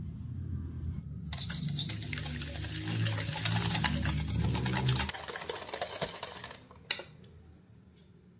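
Hand wire whisk beating egg and sugar in a glass bowl: a fast, even run of clicks and scrapes of the wires against the glass, starting about one and a half seconds in and stopping about six and a half seconds in, with one sharp click just after. A low rumble runs underneath until about five seconds in.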